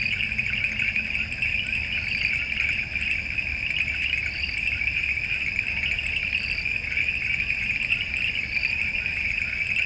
Soundscapes > Nature
Otra noche de grillos y ranas (Another night of crickets and frogs)
Otra noche de grillos y ranas cerca de la laguna, en La Matera, el 8 de abri de 2025, carca de las 11 y 43 pm. El registro fue realizado con ZOOM H6, usando la cápsula MS (Mid-Side). Luego fue editado con Audacity 3.7.3. Another night of crickets and frogs near the lagoon, in La Matera, on April 8, 2025, around 11:43 pm. The recording was carried out with ZOOM H6, using the MS (Mid-Side) capsule. It was then edited with Audacity 3.7.3. Hay en el corazón humano una generación perpetua de pasiones; de suerte, que la ruina de una es casi siempre el principio de otra. Reflexiones o sentencias y máximas morales de M. el duque de La Rochefoucauld (1824) - Narciso Alvaro. Reflexión: Retrata al corazón -metáfora del alma humana- como un hervidero perpetuo, un manantial que no cesa de brotar deseos, afectos, apegos, envidias o esperanzas, en un ciclo sin descanso ni redención… La pasión, en esta sentencia, no se extingue, solo se transforma.
Environment, Abasto, Nature, Crickets, Night, Ranas, Ambience, Laguna, Cricket, Birds, Lagoon, Frogs